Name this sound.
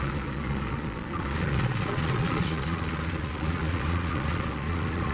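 train horn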